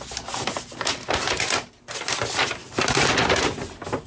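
A stiff paper instruction sheet being unfolded and handled: crisp crackling rustles, with a brief pause about two seconds in.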